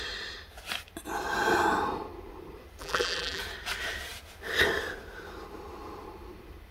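A person breathing close to the microphone, a few breaths in and out, the loudest about one and a half seconds in. Two sharp clicks about half a second in.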